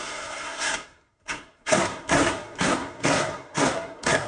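Cordless drill-driver driving a 1-inch screw into a cabinet box: it runs steadily for about a second, then is fed in about seven short trigger pulses, roughly two a second, as the screw is brought down flush.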